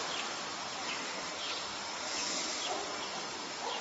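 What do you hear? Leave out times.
Near-quiet outdoor ambience with faint, scattered short bird chirps.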